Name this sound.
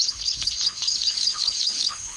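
bird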